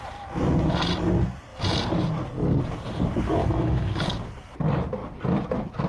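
A heavy wooden arch form scraping and grinding against the ice blocks of an ice arch as it is worked loose, an uneven low rumble with a few sharp scrapes.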